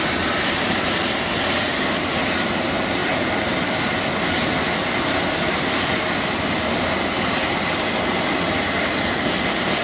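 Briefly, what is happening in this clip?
Airbus H135 helicopter running on the ground with its main rotor turning: a steady high turbine whine over a broad rushing noise from the engines and rotor, holding level.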